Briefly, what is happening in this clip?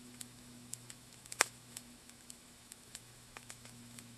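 Small twig-kindling campfire catching and crackling.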